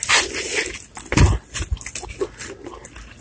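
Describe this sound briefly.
A person chewing and crunching food close to the microphone: irregular faint bite and mouth noises with a few louder crunches.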